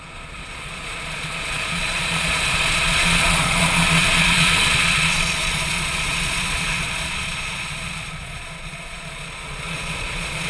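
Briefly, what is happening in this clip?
Motorcycle engine running under way, with wind rushing over the camera. The sound swells and eases a few times along the ride.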